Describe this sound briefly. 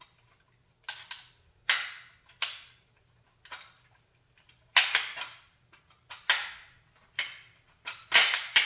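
High-heeled sandals stamping on a model Chrysler 300B car on a concrete floor: a long, uneven series of sharp cracks and clatters as the body gives way and parts snap off.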